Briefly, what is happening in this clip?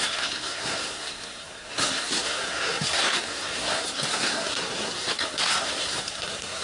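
Footsteps crunching and scraping on a debris-strewn concrete floor, irregular steps with a few louder crunches.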